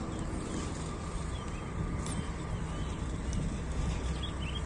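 Outdoor ambience: a steady low wind rumble on the microphone, with a few faint bird chirps in the last couple of seconds.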